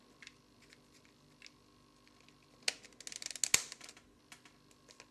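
Plastic pieces of a Square-1 puzzle clicking and rattling under the fingers as it is reassembled, with a burst of clicking about two and a half seconds in that ends in one sharp snap as an edge piece is pressed into place.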